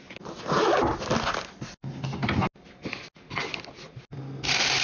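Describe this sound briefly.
Kitchen handling sounds in short, chopped bursts: a soft insulated lunch bag being opened, packaging rustling and crinkling, and things being set down.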